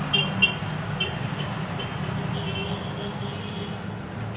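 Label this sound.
background noise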